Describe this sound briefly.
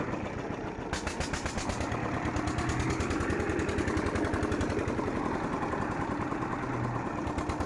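Old 16 HP Petter diesel engine running steadily under load with a rapid, even exhaust beat, driving a tubewell pump through a long flat belt.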